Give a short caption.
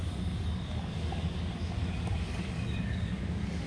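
A steady low rumble runs throughout.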